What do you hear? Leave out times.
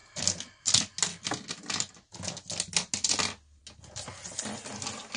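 Plastic Sharpie markers clicking and clattering against one another and the wooden tabletop as they are sorted and lined up by hand: an irregular run of light clicks.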